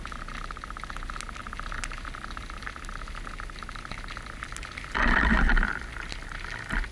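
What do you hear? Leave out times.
Underwater sound picked up by a camera in its waterproof housing on a fishing rig: a steady faint hum with scattered clicks and crackles.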